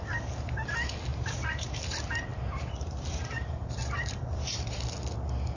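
Scattered short bird calls, with a few brief brushing rustles and a steady low rumble underneath.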